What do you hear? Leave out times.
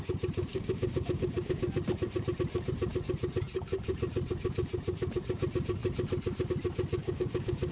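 Small outrigger fishing boat's engine running steadily with an even, rapid pulse.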